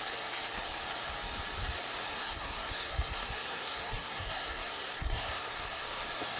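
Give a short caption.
Shop vacuum running steadily while its hose sucks dirt and critter-nest debris from around an ATV clutch.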